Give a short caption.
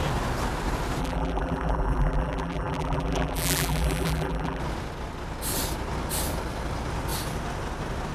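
Low-floor city bus idling at the stop with its door open, its engine a steady low hum. Pneumatic air releases hiss over it.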